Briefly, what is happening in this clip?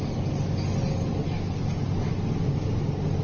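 Inside the car of an MTR K-train running through a tunnel: a steady rumble of wheels on rail.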